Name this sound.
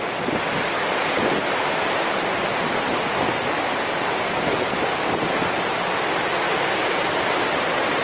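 waterfall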